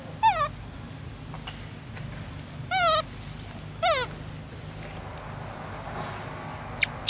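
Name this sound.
monkey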